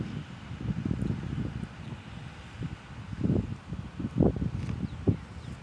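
Wind buffeting the microphone in irregular low rumbles, with leaves rustling; a person chewing a mouthful of burger close to the microphone.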